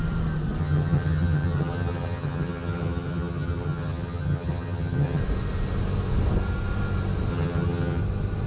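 Pickup truck driving along a snowy road, heard from outside the cab: a steady engine hum under continuous wind and tyre noise.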